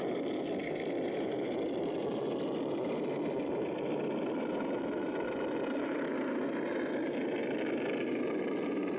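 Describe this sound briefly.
Radio-controlled Ford F-350 scale truck running continuously with a steady engine sound, its pitch wavering with the throttle as it crawls through mud and water.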